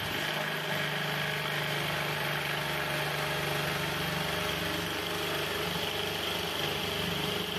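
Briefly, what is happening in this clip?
Cordless drill driving a reciprocating-saw attachment, its blade sawing through plywood.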